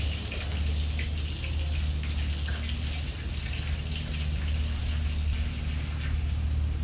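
Chicken in butter and newly added water sizzling and spitting in a pan over an open wood fire, a light scattered crackle over a steady low hum.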